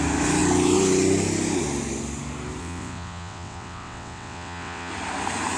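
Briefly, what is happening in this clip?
Supercar engines accelerating hard on a test track.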